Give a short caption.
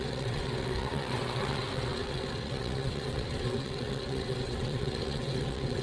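Steady drone of road, wind and riding noise picked up by a bicycle-mounted camera on a climb.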